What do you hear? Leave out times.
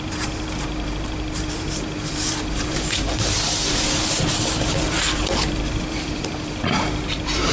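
Sheets of cardstock and patterned paper being handled, slid against each other and rubbed flat as layers are glued onto a card. The sound comes in several short scratchy rubbing spells, with a few light taps between them.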